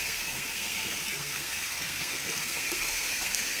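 Steady rush of running water.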